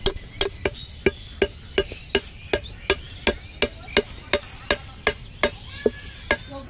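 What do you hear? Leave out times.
Machete chopping into a green coconut's husk and shell: a run of sharp strikes.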